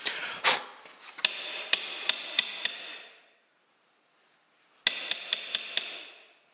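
A steel hydraulic valve part from a John Deere 710 tractor struck against a bench vise: sharp, ringing metal knocks, a run of five, a pause of about two seconds, then a quicker run of about five more. The tapping is meant to jar loose a stuck internal plug.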